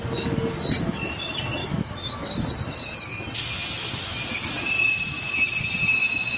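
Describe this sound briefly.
Train rolling into a station, its wheels rumbling and clattering and thin high squeals rising over them.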